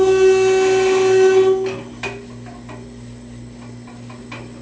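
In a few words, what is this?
air regulator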